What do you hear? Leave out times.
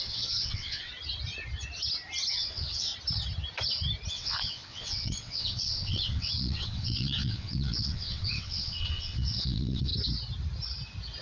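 Many small birds chirping and twittering in a steady high chorus.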